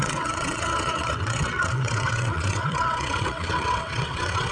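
Tractor's diesel engine running steadily as it pulls a tined cultivator through dry soil.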